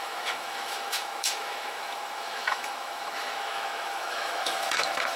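Battery-powered fan of a Mr. Heater Big Buddy propane heater running with a steady hum before the heater is lit. A few light clicks, and a louder clatter of sharp knocks about four and a half seconds in.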